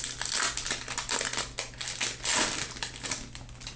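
Trading card pack wrapper being torn open and crinkled by hand, in irregular crackles with the loudest crinkle about two and a half seconds in.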